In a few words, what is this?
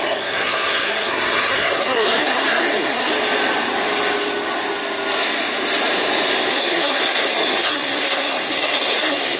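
jet airliner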